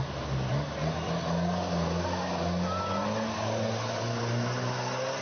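Mitsubishi Pajero 4x4's engine revving hard under load as it climbs out of a mud pit, its pitch rising and falling, with a hiss of wheels spinning in the mud in the second half.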